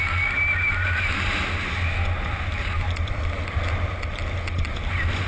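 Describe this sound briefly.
Wind rushing over the microphone of a skier's GoPro action camera, with the steady hiss and scrape of skis sliding on groomed, packed snow during a downhill run.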